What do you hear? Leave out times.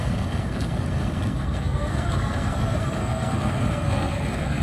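Electric motor and propeller of a radio-controlled LA-7 warbird model.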